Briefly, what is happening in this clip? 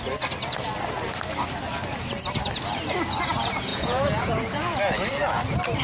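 Open-air ambience with people's voices in the background.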